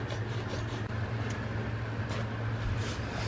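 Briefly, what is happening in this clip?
Scissors cutting through quilted padding fabric, a run of irregular crisp snips with the fabric rustling, over a steady low hum.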